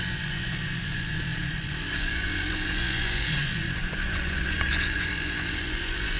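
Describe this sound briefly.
Orcal Astor 125 motorcycle's single-cylinder four-stroke engine running under way.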